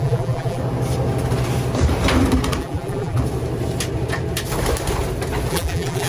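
Racing pigeons cooing in their loft, with scattered light clicks and knocks over a steady low hum.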